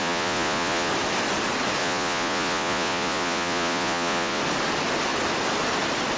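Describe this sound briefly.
Whitewater rapids rushing over and around large boulders, a steady, unbroken rush of water.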